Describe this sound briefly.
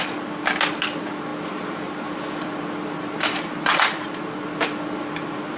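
Sharp metallic clicks of a carbine being handled at the receiver and magazine.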